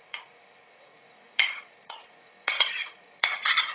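Metal fork scraping chopped cooked spinach off a plate and spreading it: a light clink, then about five short scrapes from halfway through.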